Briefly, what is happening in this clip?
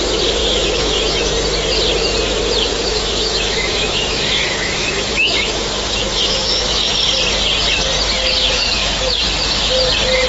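Wild birds calling.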